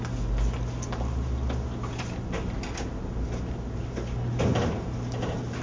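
Scattered small clicks and light handling sounds over a steady low hum, with a louder knock about four and a half seconds in.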